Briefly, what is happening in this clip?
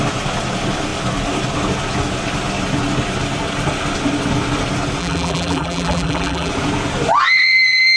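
A steady, even noise.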